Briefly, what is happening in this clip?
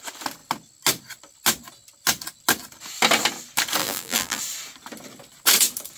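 Machete hacking at a green bamboo pole resting on a wooden block.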